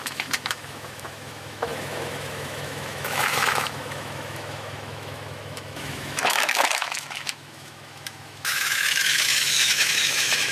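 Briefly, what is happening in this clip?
Car tyres rolling over and crushing a string of objects one after another (a plastic bottle full of water beads, a small plastic toy crane truck, rubber gloves).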